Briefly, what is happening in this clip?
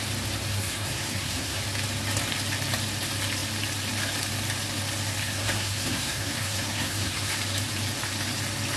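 Chicken pieces sizzling steadily as they fry in oil in a wide pan, over a low steady hum.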